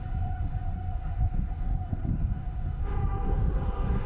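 Steady wail of a distant tornado warning siren over gusty wind rumbling on the microphone; about three seconds in, a car horn sounds for nearly two seconds.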